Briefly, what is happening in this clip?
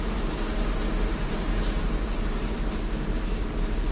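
Scania K230UB city bus under way, heard from inside the cabin: the rear-mounted Scania DC9 five-cylinder diesel runs with a steady deep rumble, its note shifting a few times as the bus drives. Road noise and frequent rattles from the interior fittings run alongside.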